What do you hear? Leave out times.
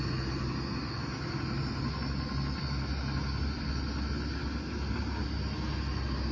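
Ashok Leyland tipper truck's diesel engine running with a steady low rumble as the truck drives away over dirt ground.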